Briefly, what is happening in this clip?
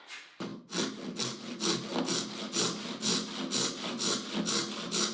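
Hand-sawing a dovetail joint in hardwood. Brief pencil scratching while the lines are marked gives way to a dovetail backsaw cutting down the marked lines in fast, even strokes, in several bouts with short pauses.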